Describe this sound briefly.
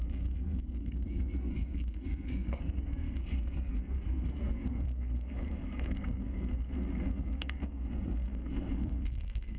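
Cyclocross bike riding at race speed, heard through a bike-mounted action camera: a loud, steady low rumble of wind and rolling vibration with scattered knocks and rattles.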